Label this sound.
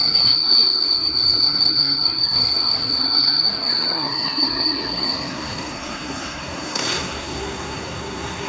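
train wheels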